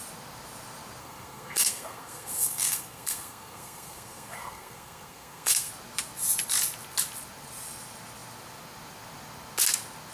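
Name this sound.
BB gun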